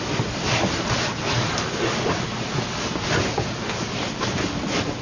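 Rustling and soft bumps of a person shifting and settling face down on an upholstered bed cushion, with clothing and bedding brushing against it in irregular bursts.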